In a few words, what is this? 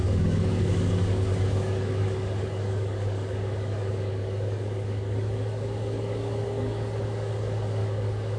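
truck engine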